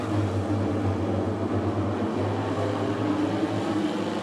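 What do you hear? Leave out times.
Twelve 10 cc four-stroke O.S. model engines on a large radio-controlled Dornier Do X flying boat droning together in flight.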